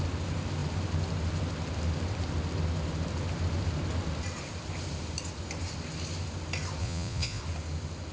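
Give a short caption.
Chicken karahi curry sizzling and bubbling in a metal karahi over a steady low hum.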